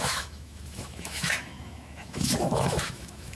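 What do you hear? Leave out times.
Boston terrier and miniature pinscher play-fighting at close range.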